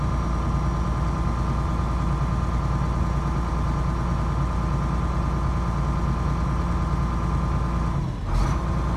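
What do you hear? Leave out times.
Excavator's diesel engine running steadily at an even pitch.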